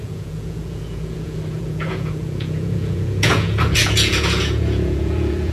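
Steady low hum in a quiet room, with a few faint clicks and then a short cluster of sharp clicks and rustles about three and a half seconds in.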